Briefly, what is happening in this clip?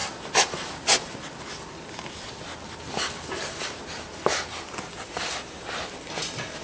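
Five-week-old Labrador retriever puppies playing with and chewing plush toys: irregular scuffling, rustling and small knocks.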